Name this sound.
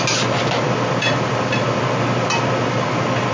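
wok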